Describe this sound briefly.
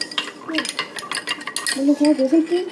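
A metal spoon stirring sugar into a cup of lemonade, clinking and scraping against the cup in quick, irregular taps.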